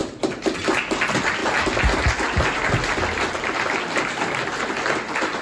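An audience applauding: dense, steady clapping from a room full of people.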